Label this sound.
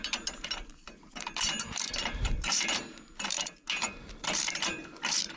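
ratchet wrench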